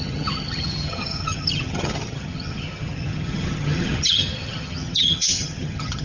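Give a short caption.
Budgerigars giving short, scattered chirps.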